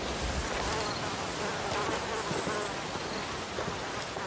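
Insects buzzing in a steady outdoor ambience, with a few faint high chirps and light clicks.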